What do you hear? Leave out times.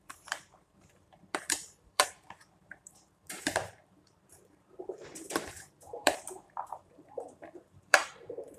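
Chopped vegetable salad being tossed and stirred with a plastic spoon in a plastic bowl: irregular moist crunching and rustling strokes as the pieces are turned over.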